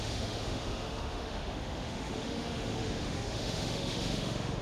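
Wind rushing over the microphone of a camera moving through street traffic, over a steady low rumble. Near the end comes a louder hiss, like tyres on the wet road.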